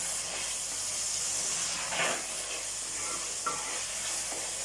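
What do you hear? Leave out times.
Onions and tomatoes sizzling in oil in a clay pot as they are sautéed down to a pulp, a steady hiss.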